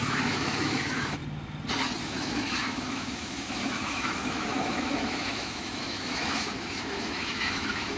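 High-pressure washer driven by a triplex plunger pump and electric motor, firing a 0-degree pinpoint jet onto asphalt: a loud, steady hiss of the spray with the pump running underneath. The jet stops for about half a second roughly a second in, then starts again.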